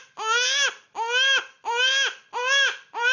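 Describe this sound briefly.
Two-week-old newborn crying, unable to settle to sleep.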